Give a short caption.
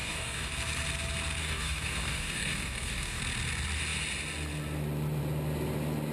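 CAP 10 aerobatic plane's piston engine and propeller running steadily, picked up by a camera on the airframe with heavy wind rush over the microphone.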